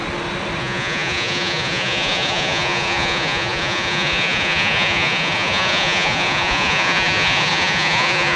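Japan Airlines Boeing 787's GEnx turbofan engines running at low taxi power as the airliner turns on the runway: a steady low hum under a whining hiss that slowly grows louder.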